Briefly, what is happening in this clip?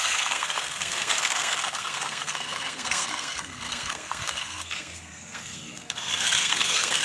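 Small electric motor and gearbox of an RC rock crawler whining as it tows a loaded trailer over gravel, with the tyres crunching on the stones.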